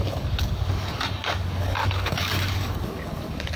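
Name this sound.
skateboard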